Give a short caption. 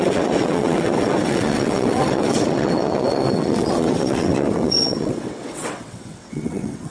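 EN57 electric multiple unit running along the line, heard on board: a steady, loud rumble of wheels on rail and running gear.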